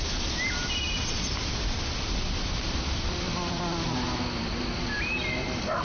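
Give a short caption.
Steady high-pitched insect buzzing, with about a dozen short sharp chirps scattered through and a few brief rising calls.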